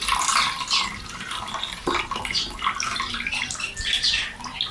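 Liquid pouring from a plastic bottle through a mesh strainer into a stainless steel bowl; after about a second the stream thins to trickling and dripping through the strainer.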